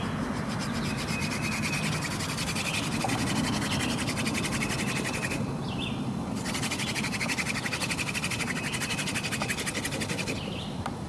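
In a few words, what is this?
hand drill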